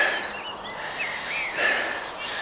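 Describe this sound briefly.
Small birds chirping over a steady distant traffic drone.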